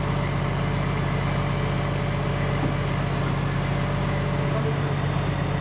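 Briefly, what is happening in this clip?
Crane truck's engine running at a steady, even speed, powering the crane as it lowers the gun into place.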